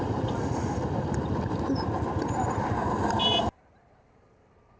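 Motorcycle riding at speed: heavy wind rush on the rider's mic over engine and road noise, which cuts off abruptly near the end to a quiet background.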